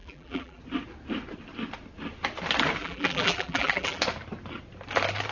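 Crunchy chewing of Oreo cookies, about three crunches a second, then a plastic cookie package crinkling loudly for about two seconds as it is handled. A low steady hum comes in near the end.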